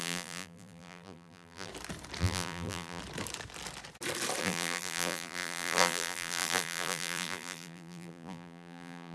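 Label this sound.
plastic bag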